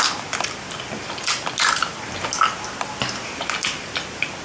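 A person chewing a jelly bean with the mouth closed: quiet, irregular wet clicks and smacks of the mouth.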